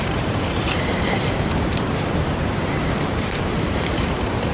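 White origami paper crinkling and crackling in the fingers as an origami crane's head and neck are folded and pinched: scattered short, sharp crackles over a faint steady hiss.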